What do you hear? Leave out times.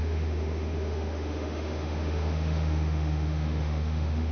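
Bobcat S150 skid-steer loader's diesel engine running steadily under load as the machine pushes straw bedding across a barn floor, its pitch rising and falling as it works.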